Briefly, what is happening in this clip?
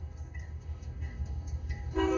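Six-axle diesel freight locomotives sounding a multi-chime air horn for a grade crossing: a long blast, a short one and another long one, over the steady low drone of the diesel engines. A crossing bell dings evenly throughout. After the last blast the engine sound grows louder as the locomotives draw close.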